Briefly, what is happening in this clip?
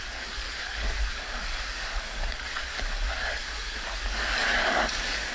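Water rushing and splashing past an 8 ft single-fin longboard riding a small breaking wave, with the whitewater hissing alongside and a steady low rumble of wind buffeting the GoPro microphone.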